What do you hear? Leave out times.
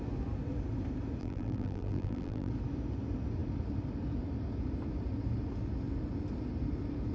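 Steady low roar of an Airbus A321's engines and rushing air, heard inside the passenger cabin on final approach.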